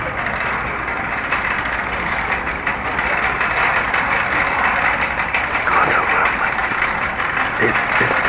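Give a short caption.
Shop background sound: indistinct voices over a steady rattling, clattering noise, scattered with many small clicks.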